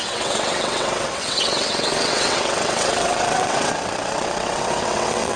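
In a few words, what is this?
go-kart engine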